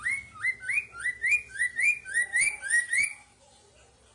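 Poksay mandarin laughingthrush singing a loud series of about eleven quick rising notes, about three a second, which stop abruptly about three and a half seconds in.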